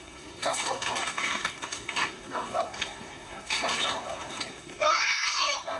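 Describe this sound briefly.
Ceramic bowls and dishes being washed by hand in a plastic basin of water: a steady run of short clinks and knocks as they are picked up and set down.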